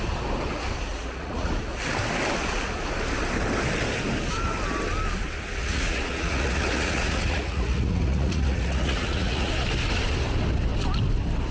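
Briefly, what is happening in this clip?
Small Baltic Sea waves washing onto a sandy shore, with wind rumbling on the microphone.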